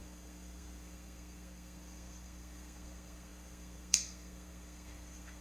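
A single sharp click about three and a half seconds in from the Boker Gamma folding knife being handled while its liner lock is checked for blade play, over a steady low electrical hum.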